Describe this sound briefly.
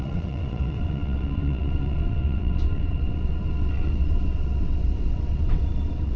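Dubai Metro train heard from inside the carriage: steady low rumble with an electric whine that fades out as the train comes to a stop at the station.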